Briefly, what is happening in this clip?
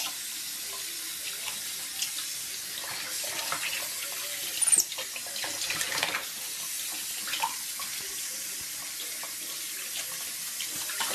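Kitchen tap running steadily into a stainless steel sink, with frequent short splashes as a capuchin monkey is washed in the water.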